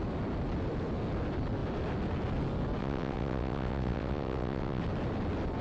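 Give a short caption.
Steady wind buffeting on the microphone over a Yamaha DTR 125 two-stroke trail bike riding along at speed, the engine and the rush of air blending into one loud, even noise.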